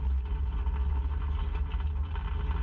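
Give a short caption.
Off-road vehicle engine running steadily on the trail, over a heavy low rumble.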